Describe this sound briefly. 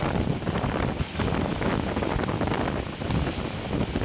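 Strong wind buffeting the microphone on the roof of a moving train, in irregular gusts, over the rumble of the train running.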